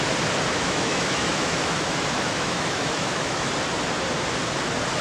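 Steady rush of ocean surf breaking and whitewater washing in over a rocky shoreline.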